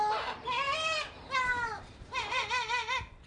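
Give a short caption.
A parrot calling.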